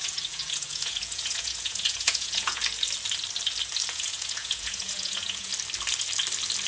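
Peanuts frying in hot oil in a pan: a steady crackling sizzle of many fine pops.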